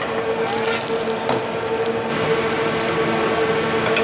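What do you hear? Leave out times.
Spring-onion batter pancake sizzling in a round cast-iron pan, with scattered crackles and pops throughout, over a steady hum.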